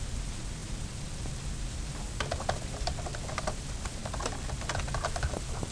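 Typing on a computer keyboard: a quick, uneven run of keystrokes with short pauses, starting about one and a half seconds in and stopping shortly before the end.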